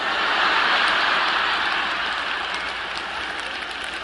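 An audience laughing at a joke, swelling in the first second and slowly dying away.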